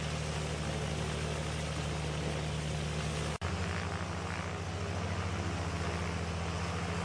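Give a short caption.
A de Havilland Devon's two six-cylinder Gipsy Queen piston engines running steadily together on a ground run, both propellers turning.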